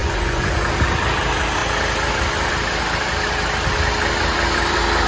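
Mercedes-Benz 300SD's 3.0-litre turbodiesel inline-five idling steadily.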